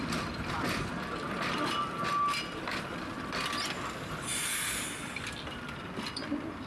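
Narrow-gauge electric double-deck tram running slowly past over curved track and points, its wheels clacking irregularly over the rail joints, with two brief wheel squeals, one near the start and one about two seconds in.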